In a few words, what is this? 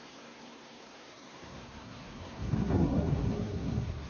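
rain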